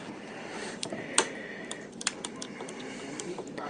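Handling noise from a camera being moved against a shirt: fabric rustle with scattered sharp clicks, the loudest about one and a half seconds in.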